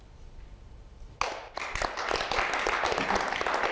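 A small group of people applauding, starting suddenly about one and a half seconds in and going on steadily.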